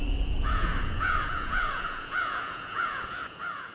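Crow cawing over and over, about two caws a second, fading out near the end, over a low rumble that dies away in the first second.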